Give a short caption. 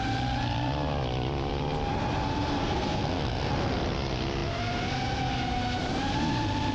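Kawasaki motocross bike engine revving up and down through the turns, its pitch rising and falling continually.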